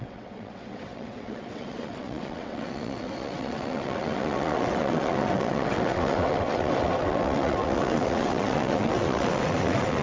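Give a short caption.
A class 661 diesel-electric locomotive, an EMD G16 with a two-stroke V16 diesel engine, running under load while hauling a freight train past.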